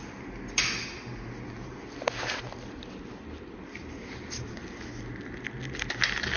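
Surgical instruments being handled while a skin incision is sutured: a few sharp clicks and light rustles, the loudest about half a second in and a quick cluster near the end, over a low steady hum.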